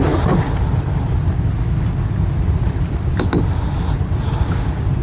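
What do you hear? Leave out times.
Pedal drive of a Perception Pescador Pilot 12.0 kayak running with a low, steady whir as the kayak is manoeuvred to hold position in deep water. A few short clicks come through it.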